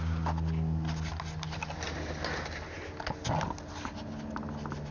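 Camera handling noise as the camera is moved into place: scattered clicks and rubbing knocks, with a louder double knock about three and a half seconds in, over a steady low hum.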